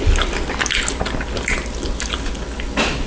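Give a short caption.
Close-miked chewing and biting as two people eat fried egg on toast that has gone soft rather than crisp, with scattered small wet mouth clicks.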